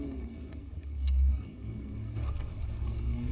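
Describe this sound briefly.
Off-road 4x4's engine working slowly under load, its pitch rising and falling as the throttle is worked, with three spells of louder, harsher noise.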